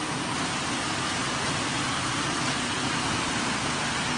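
Steady background noise with no distinct events.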